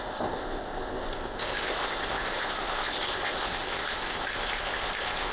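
Panko-breaded chicken fingers deep-frying in a pot of hot oil: a steady crackling sizzle full of small pops, louder from about one and a half seconds in. A short knock about half a second in.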